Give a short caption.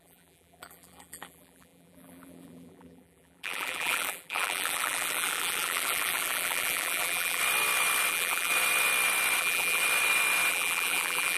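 A few faint clicks as an 8 mm SDS drill bit is pushed into the chuck.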